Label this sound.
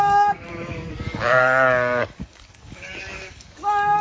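sheep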